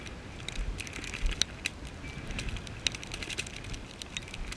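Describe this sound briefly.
Hunter walking through snow-dusted dry grass and brush.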